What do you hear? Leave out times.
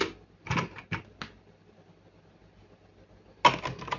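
Hard plastic clicking from a DX Fever Slot Raise Buckle toy being turned and worked on its belt driver.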